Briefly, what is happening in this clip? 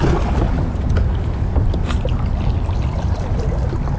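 Water splashing and trickling around a kayak under way, over a low steady rumble.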